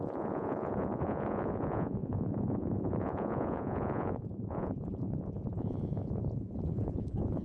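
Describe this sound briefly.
Wind buffeting the camera microphone.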